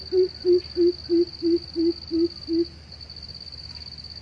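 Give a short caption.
Decoy greater coucal calling.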